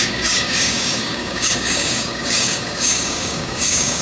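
Industrial steam iron hissing in several short spurts of steam while pressed straight down on a suit jacket's armhole to fuse the armhole tape.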